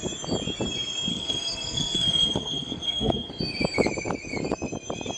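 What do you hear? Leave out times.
Passenger train cars rolling slowly past. Their steel wheels squeal in high, wavering tones, over irregular clunks of wheels on the rail joints.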